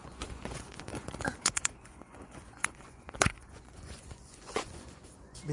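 Footsteps on pavement with the rustle of a hand-held phone being carried, broken by a few sharp clicks.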